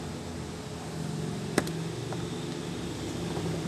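Steady low mechanical hum of the workshop's background, with a single sharp click a little under two seconds in.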